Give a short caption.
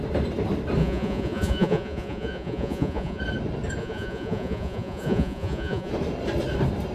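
Inside an executive-class passenger coach of a moving train: a steady low rumble of the running train, with scattered clacks and knocks from the wheels and car body and faint small squeaks.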